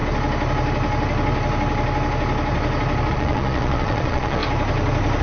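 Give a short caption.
Lorry diesel engine idling steadily while the truck-mounted crane's boom is worked.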